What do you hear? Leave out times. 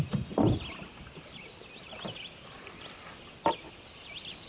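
Wooden canoe being boarded and pushed off from a rocky shore.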